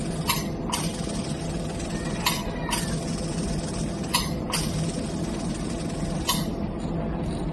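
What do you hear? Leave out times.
Steady hum of a display line-repair laser machine.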